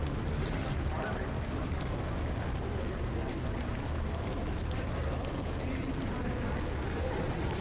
large open courtyard at the Architecture faculty of Istanbul Technical University